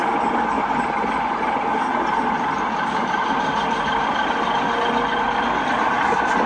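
Model diesel locomotive's onboard sound running a steady diesel engine sound with a constant whine, as the model train rolls along the track.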